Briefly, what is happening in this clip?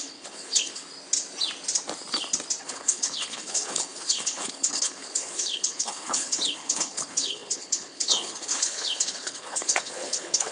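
Small songbirds chirping over and over.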